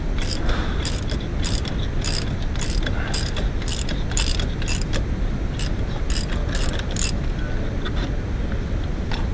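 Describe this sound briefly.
Ratchet wrench clicking as it turns the forcing screw of a puller on a VW Passat B4 steering column.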